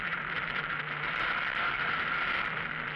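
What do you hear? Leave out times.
Citroën Saxo VTS rally car's engine heard from inside the cabin while it is driven hard on a twisty tarmac stage. The revs keep rising and dropping through corners and gear changes, over loud road and cabin noise.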